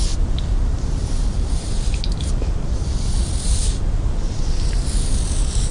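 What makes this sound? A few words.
hands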